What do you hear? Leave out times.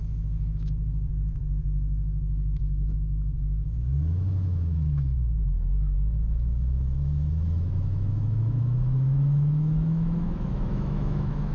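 Dodge Challenger SRT Hellcat's supercharged 6.2-litre HEMI V8 heard from inside the cabin.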